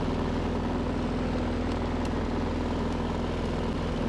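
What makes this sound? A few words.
lawnmower engine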